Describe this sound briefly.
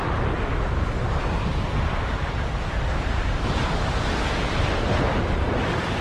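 Surf washing and breaking over jetty rocks in a steady rush, with wind buffeting the microphone.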